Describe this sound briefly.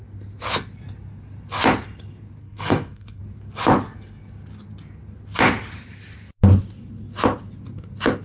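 Broad cleaver-style knife slicing tomatoes on a wooden chopping board.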